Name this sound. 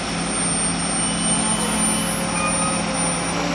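engine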